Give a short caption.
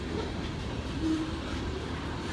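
BNSF coal train passing.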